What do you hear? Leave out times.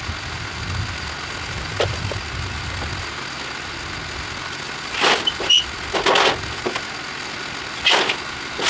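Recycled trapezoid-profile metal roofing panels being handled and laid on a porch roof.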